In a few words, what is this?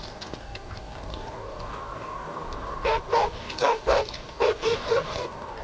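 dog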